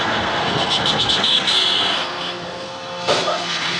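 A motor vehicle passing on the road: its noise swells, then its engine note falls steadily in pitch as it goes by. A sharp knock sounds about three seconds in.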